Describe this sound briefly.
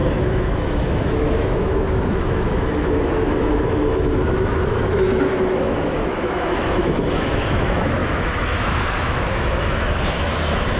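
Steady noise of travelling fast on a road, as on a downhill longboard run: continuous rolling and rushing with a faint steady hum underneath, unbroken throughout.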